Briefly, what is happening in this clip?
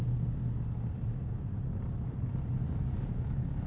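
Side-by-side UTV engine running steadily at trail speed, a low even drone, with tyre and road noise from the gravel trail.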